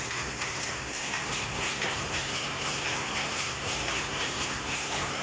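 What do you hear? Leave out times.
Jacquard power looms running and weaving saree silk: a loud, fast, steady mechanical clatter with a hiss over it.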